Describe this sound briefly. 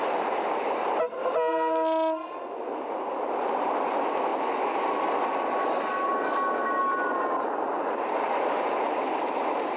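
Train running on the rails with a steady, loud noise.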